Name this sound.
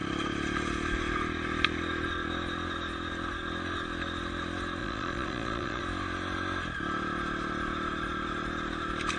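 motorcycle engine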